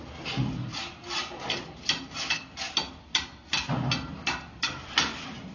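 Repeated short scraping strokes, about three a second and slightly irregular, with two duller knocks, about half a second in and about three and a half seconds in.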